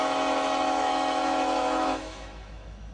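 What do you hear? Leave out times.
Diesel freight locomotive sounding its multi-chime air horn in four blasts as it approaches: a long one, a shorter one, another long one.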